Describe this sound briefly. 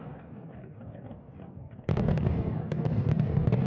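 Fireworks display: a dense barrage of rapid bangs and crackling that dies away.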